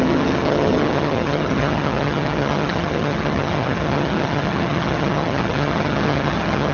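Stream water rushing and splashing in a steady, full hiss.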